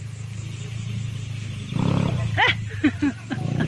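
A person's loud, brief vocal call about two and a half seconds in, followed by a few shorter voice sounds, over a steady low motor hum.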